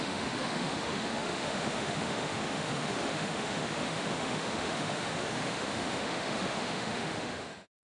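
Muddy flash-flood water rushing down a wash and pouring over a drop, a loud, steady rush of water at high flow that cuts off shortly before the end.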